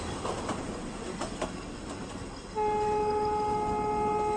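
A Nilgiri Mountain Railway train running along the track, then one steady horn blast of about two seconds from the locomotive, starting a little past halfway through.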